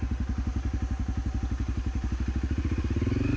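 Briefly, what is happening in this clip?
Motorcycle engine running continuously while riding an off-road trail, its revs rising and falling several times with throttle changes and gear shifts.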